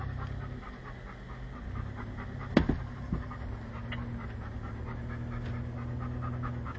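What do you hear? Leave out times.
Car engine running at low speed, heard from inside the car as a steady low hum.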